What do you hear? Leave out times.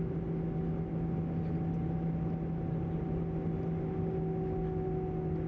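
Steady cabin noise of an Airbus A319 rolling on the ground after landing: the jet engines hum at low power with a few steady tones, over a constant rumble.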